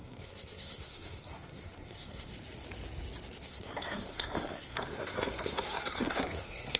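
Hooked trout thrashing and splashing at the water surface as it is drawn in to the landing net: a flurry of short, irregular splashes from about halfway through. Before the splashing there is a steady high hiss.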